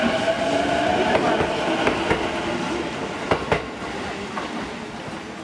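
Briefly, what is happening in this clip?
JR E233-series electric commuter train pulling out and drawing away, its traction motors whining and rising in pitch as it gathers speed, wheels clicking over rail joints. The sound fades steadily as the train leaves.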